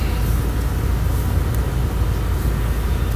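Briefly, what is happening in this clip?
Steady low background rumble, even throughout, with no distinct knocks or changes.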